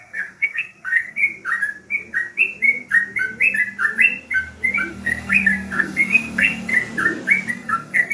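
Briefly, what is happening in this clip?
Sooty-headed bulbul (trucukan) singing vigorously.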